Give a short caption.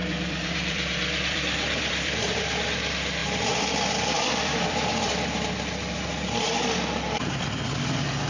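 Car engine idling steadily.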